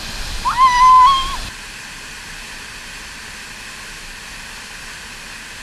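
A woman's voice holds one high note for about a second, over the splash of water close to the camera. Then the sound switches abruptly to the steady rush of a small waterfall pouring into a pool.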